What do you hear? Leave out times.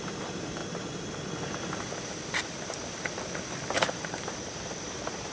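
Stew simmering in a camping pot over a steady background hiss. A block of tofu is tipped from a plastic tub into the pot.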